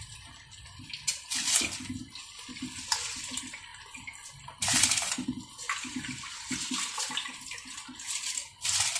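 Water bubbling in an aluminium pot of soaked basmati rice heating on a gas burner, with a few louder rushes of noise.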